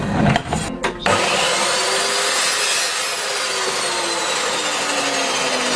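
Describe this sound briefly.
Power saw running steadily and cutting wood.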